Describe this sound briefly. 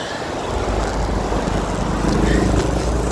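Road traffic heard from a moving bicycle: a steady rush of road noise.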